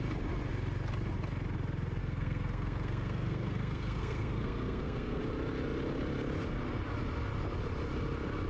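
Suzuki GSX-S125's single-cylinder 125 cc four-stroke engine running under way, heard from the rider's helmet camera with wind noise over it; the engine note climbs about five seconds in as the bike accelerates, then levels off.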